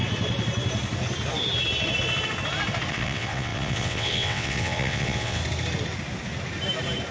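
Indistinct chatter of a gathered crowd over a steady low rumble of street traffic, with a few short high tones.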